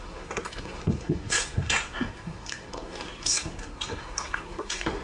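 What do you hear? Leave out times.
Cooked hermit crab shell and claws cracked and pulled apart by hand, close to the microphone: irregular sharp cracks, snaps and clicks, with some chewing of the meat.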